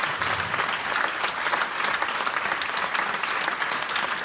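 A crowd applauding: many hands clapping steadily and densely, without a break.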